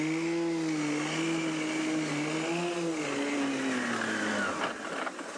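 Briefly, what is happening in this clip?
Pellenc Rasion 2 battery lawn mower's electric motor and blade, cutting long overgrown grass.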